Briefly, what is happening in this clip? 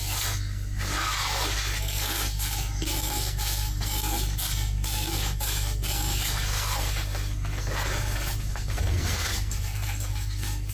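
Hands working inside a pond floor drain fitting: irregular scraping, rubbing and clicking of parts being handled, over a steady low hum.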